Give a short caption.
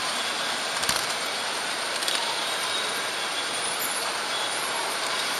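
H0-gauge model train running along its track, a steady rolling rush with a few faint clicks scattered through it.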